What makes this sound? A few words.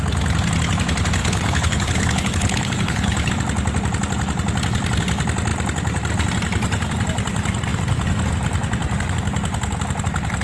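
boat engine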